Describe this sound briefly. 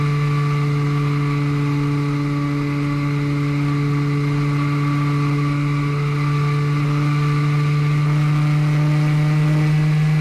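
Model plane's motor and propeller running steadily in flight, heard from a camera mounted on the plane itself.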